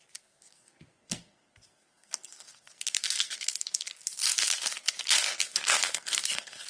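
Foil wrapper of a trading card booster pack crinkling and tearing as it is pinched and pulled open by hand. The dense crackling starts about two and a half seconds in and is loudest near the middle, after a few light clicks of cards being handled.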